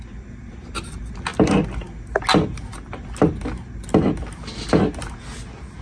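ARRMA Mojave 4S RC truck's coilover shock suspension pushed down by hand and let spring back, giving five short plastic clunks and rattles a little under a second apart.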